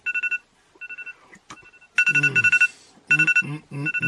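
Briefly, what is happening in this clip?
Phone timer alarm going off, with repeated groups of fast, high-pitched beeps: the three-hour cooking timer set through Siri has run out.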